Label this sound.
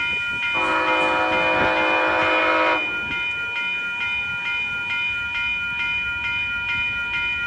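train horn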